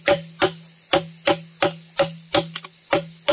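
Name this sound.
machete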